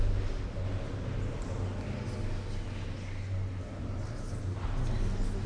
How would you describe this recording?
inside sonic ambiance, red written words ”silencio!” define visitors view